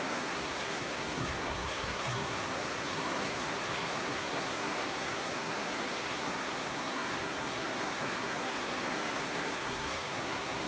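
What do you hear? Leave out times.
River rapids rushing over rock ledges: a steady, even roar of whitewater.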